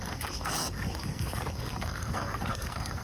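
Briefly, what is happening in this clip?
Dog sniffing and nosing into the cups of a silicone muffin tin to eat hot-dog pieces: faint short snuffs and small clicks over a low background rumble.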